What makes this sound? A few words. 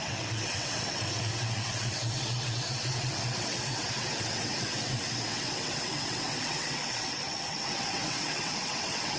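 jet engine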